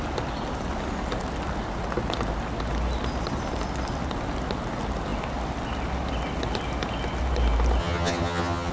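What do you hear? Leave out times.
Steady rain, heard from inside a wooden play tunnel, with many individual drops tapping sharply against the wood and wood chips.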